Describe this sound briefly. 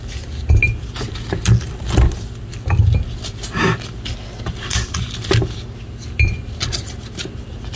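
Raw chicken feet being handled in a metal colander, knocking and clinking against the metal in irregular clicks.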